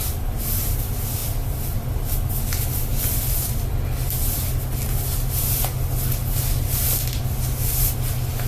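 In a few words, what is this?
sock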